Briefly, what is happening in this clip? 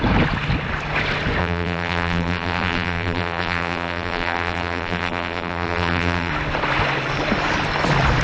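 Sea water splashing and sloshing around a waterproof action camera at the surface, with the rhythmic splashes of front-crawl swimming strokes.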